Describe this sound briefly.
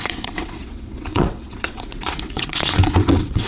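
Shiny plastic trading card pack wrappers being torn open and crinkled by hand, in repeated irregular bursts as pack after pack is opened.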